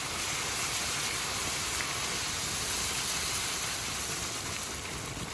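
Garden hose water spraying onto a still-hot, freshly cast aluminum anthill casting, hissing steadily as the water flashes to steam, easing slightly near the end.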